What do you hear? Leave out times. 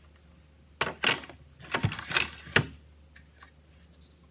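Scattered clicks, taps and scrapes of jig parts and a router being handled and adjusted on a workbench, some sharper knocks among them, over a steady low hum.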